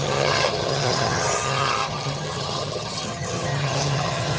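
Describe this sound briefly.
Several V8 derby cars' engines revving and running on a dirt track, their pitches rising and falling over one another.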